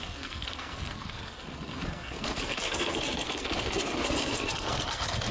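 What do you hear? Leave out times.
Mountain bike ridden over paving and stone steps, heard from a camera on the bike: tyres rumbling on stone, with the frame and parts rattling and knocking at irregular moments.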